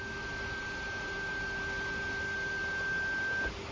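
2010 Toyota Camry Hybrid creeping in reverse on electric power: a steady high-pitched whine with a fainter lower hum from the hybrid drive. The whine cuts off suddenly near the end.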